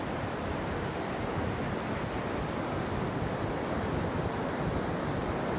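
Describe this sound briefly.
Ocean surf breaking and washing onto the beach: a steady rush of waves with no single break standing out.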